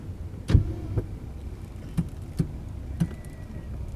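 Steady low rumble of a vehicle heard from inside the cabin while it drives slowly, with about five short knocks or clicks scattered through, the loudest under a second in.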